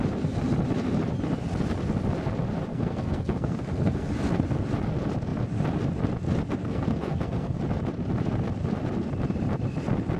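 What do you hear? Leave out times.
Wind buffeting the microphone on the open top deck of a moving bus, a loud steady rumble with the bus's running noise beneath it.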